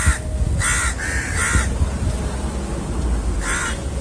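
A crow cawing: a quick run of four caws in the first two seconds, then one more near the end.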